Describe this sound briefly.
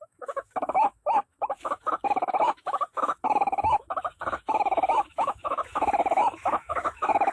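Barred rail (tikling) calling.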